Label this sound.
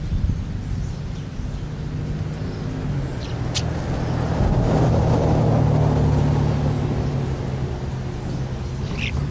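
starling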